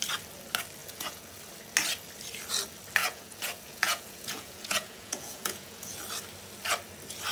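Spatula scraping and stirring a shellfish sisig in a wok, about two scrapes a second over a steady frying sizzle.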